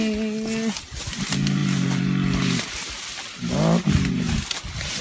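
Two low, drawn-out humming grunts, deep rumbling vocalizations of the kind made around mountain gorillas: the first held level for more than a second, the second rising and then falling in pitch.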